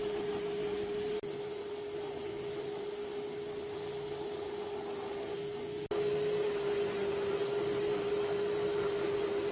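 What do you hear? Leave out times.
Small homemade wood lathe running with a steady motor whine while a chisel ground from a drill bit cuts the spinning wooden blank, a scraping hiss under the whine.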